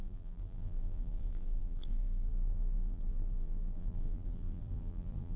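Steady low rumble of a vehicle in motion, as heard from inside it.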